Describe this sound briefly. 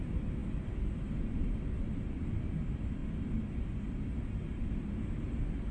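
Cabin noise inside an Airbus A380 airliner: a steady low rumble of engines and rushing air, with no bumps or changes.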